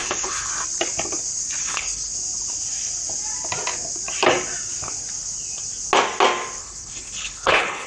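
Five sharp knocks of a carpenter's hammer on wood: one about halfway through, then two quick pairs near the end. A steady high insect buzz, from crickets or cicadas, runs underneath.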